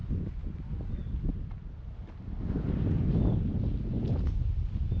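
Wind buffeting the microphone: a low, uneven noise that grows louder about two and a half seconds in, with a few faint clicks over it.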